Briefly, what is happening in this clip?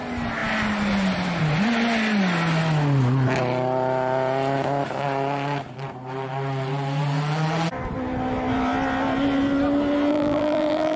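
Hillclimb race car engines running hard.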